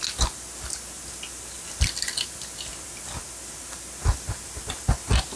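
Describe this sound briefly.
Close-miked mouth sounds of drinks being sipped through straws from glass mason jars: scattered soft sips and small clicks.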